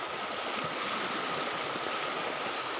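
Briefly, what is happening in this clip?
Fast-flowing floodwater of a swollen creek rushing steadily past.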